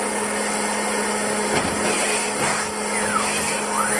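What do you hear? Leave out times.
CNC machine tool cutting metal: a steady spindle hum under cutting noise.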